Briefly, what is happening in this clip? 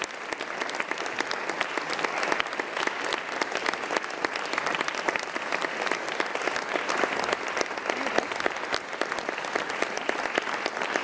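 Audience applauding.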